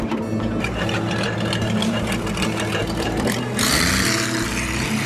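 Fishing boat's engine running steadily at sea. From about three and a half seconds in, a loud rush of water joins it.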